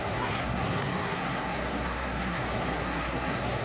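Land Rover Defender's engine running with a steady low drone as the vehicle pushes slowly through bonnet-deep river water.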